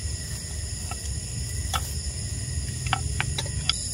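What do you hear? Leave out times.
Night insect chorus: steady high-pitched trilling.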